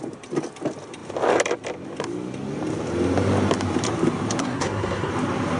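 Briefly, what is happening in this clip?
Inside the cabin of a 2000 Toyota Yaris with a 1.3-litre VVT-i four-cylinder engine and sports exhaust, driving through town: the engine note rises and falls several times as the car accelerates and eases off. Several sharp knocks and rattles from the car's interior and the road come through over it.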